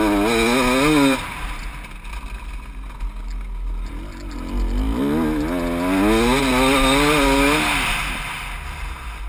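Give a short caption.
Off-road motorcycle engine heard from the rider's helmet camera, revving up and easing off again and again as the throttle is worked, with about six climbs in pitch. Wind rumbles on the microphone underneath.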